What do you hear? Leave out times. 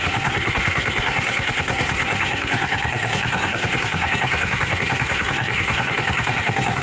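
Mini tractor's diesel engine running steadily with a rapid, even clatter, heard close up from the driver's seat as it moves between crop rows.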